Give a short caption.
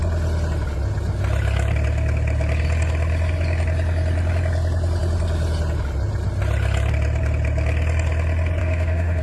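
Looped engine-idling sound for an RC toy tractor: a steady low engine drone with a higher hum.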